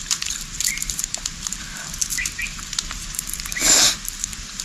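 Small dry crackles of a charred prawn shell being peeled apart by hand. A loud sniff comes about four seconds in, from a man with a head cold.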